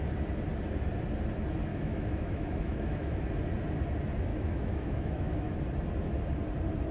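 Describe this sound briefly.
Airbus A350-900 cabin noise on final approach: a steady, even rumble of the Rolls-Royce Trent XWB engines and airflow heard from inside the cabin.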